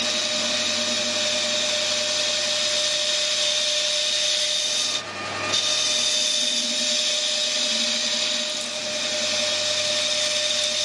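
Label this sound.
metal lathe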